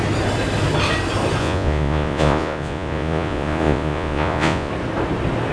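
Commercial pre-rinse spray hose hissing over a steady machine drone until about one and a half seconds in, when the spray stops. Then two sharp clanks of dishware being handled in the stainless dish pit.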